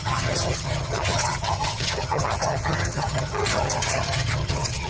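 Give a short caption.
Two Great Danes play-wrestling mouth to mouth: panting.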